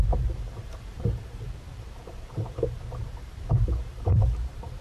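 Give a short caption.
Kayak at sea: irregular knocks and thumps of gear against the plastic hull over a steady low rumble of water and wind.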